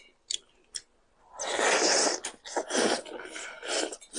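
Noodles in black bean sauce being slurped up, in quick noisy sucks: one long slurp about two seconds in and several shorter ones after it. There are a few light clicks in the first second.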